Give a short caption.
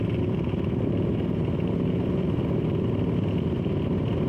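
Race ATV engines running loud and steady.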